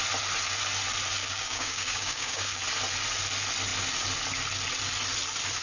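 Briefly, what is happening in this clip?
Whole bata fish shallow-frying in oil in a metal kadai: a steady, dense sizzle, with a few light clicks as the fish are turned with a spatula.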